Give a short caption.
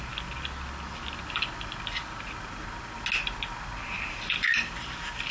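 Small plastic clicks and taps as a VW ABS module's circuit board and valve-coil section is handled and fitted into its plastic housing.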